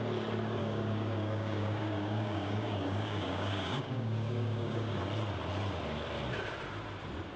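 Ford TW-25 tractor's six-cylinder diesel engine running hard under full load as it drags a pulling sled, a steady low drone. About two-thirds of the way through, the engine note drops lower and the sound eases slightly.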